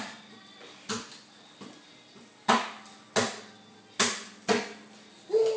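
A baby's open hand slapping a leather sofa cushion: about seven sharp smacks at uneven intervals, the loudest in the middle and at the end.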